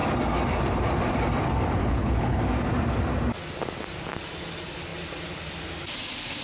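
A loud, steady rumble that cuts off suddenly about three and a half seconds in. A quieter stretch with a few soft taps follows, and near the end a steady sizzling hiss of scallops frying in a pan starts.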